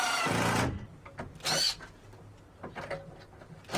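Cordless drill-driver driving a screw through a metal angle bracket into a wooden batten. It runs for just under a second, its pitch sinking a little as the screw seats, then gives one short burst about a second later.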